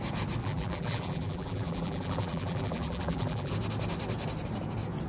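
Colored pencil scratching across a paper workbook page in rapid back-and-forth shading strokes, several a second, as squares of a grid are colored in.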